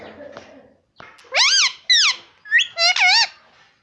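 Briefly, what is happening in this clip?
Indian ringneck parakeet close to the microphone giving loud whistled calls.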